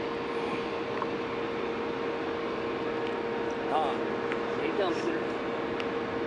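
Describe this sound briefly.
Steady running noise of a fishing boat's engine mixed with wind and water noise.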